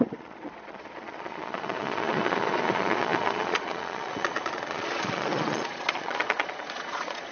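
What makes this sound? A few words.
wind noise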